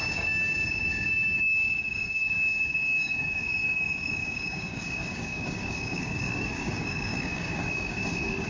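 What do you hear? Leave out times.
Loaded rock-train hopper cars rolling past close by, the steel wheels rumbling on the rails with a steady, high-pitched squeal in several pitches that drift and fade in and out.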